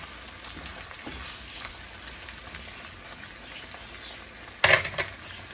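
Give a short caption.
Raw shrimp frying in a cast-iron skillet: a steady sizzle, broken by sharp knocks and scrapes of a spatula against the pan as they are stirred.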